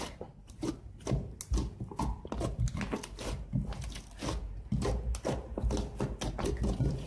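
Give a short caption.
Fluffy slime being squeezed, kneaded and pulled by hand on a ceramic platter, giving a dense, irregular run of small pops, crackles and squelches.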